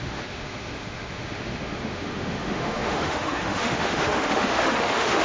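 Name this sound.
ocean waves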